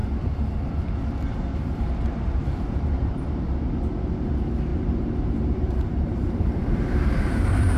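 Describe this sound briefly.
Interior sound of a Class 156 Super Sprinter diesel multiple unit under way: the steady low rumble of its underfloor diesel engine and wheels running on the rails.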